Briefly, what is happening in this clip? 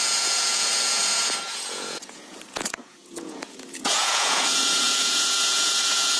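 Car-wash station vacuum cleaner running, a steady high-pitched whine and rush of air through the suction hose as it cleans dust out of a car.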